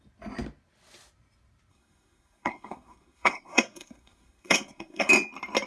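Ceramic mugs and a milk jug clinking against each other and being set down on a hard surface: a couple of soft knocks, then from about halfway a quick run of sharp clinks with a brief ring.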